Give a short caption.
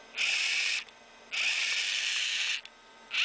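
Four bursts of hissing, each starting and stopping abruptly.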